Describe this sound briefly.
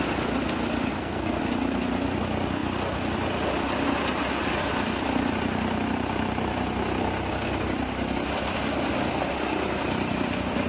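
Tractor-driven silage chaff cutter running steadily under load as green fodder stalks are fed in, the tractor engine, chopping cutter and blower making one continuous machine drone.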